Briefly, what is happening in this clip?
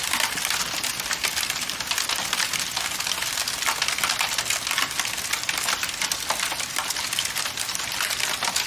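Campfire burning with dense, irregular crackling.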